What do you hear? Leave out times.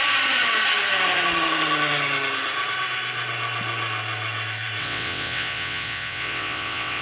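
Motor-and-generator flywheel rig running with a steady mechanical whir and rattle.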